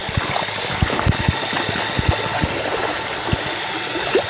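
Shallow stream of clear water running over stones, babbling and gurgling steadily. It starts abruptly a moment in.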